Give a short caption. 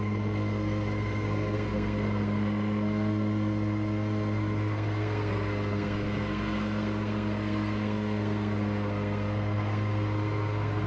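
Commercial lawn mower's engine running steadily while mowing grass, a constant drone with no change in speed.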